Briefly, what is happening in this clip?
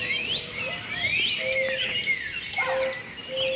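Dawn chorus of several songbirds chirping and calling over one another.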